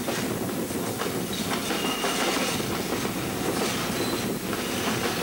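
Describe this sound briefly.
Passenger coaches rolling past close below, a steady rumble of wheels on the rails with irregular clicks over rail joints.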